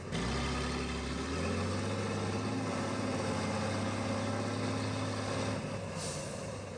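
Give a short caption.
Tatra 813 8x8 truck's air-cooled V12 diesel working under heavy load as it crawls through a ditch, its revs stepping up and down.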